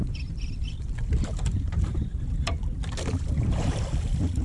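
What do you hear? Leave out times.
Wind buffeting the microphone and water washing against an outrigger fishing boat, a steady low rumble, with scattered small clicks as a spinning reel is handled.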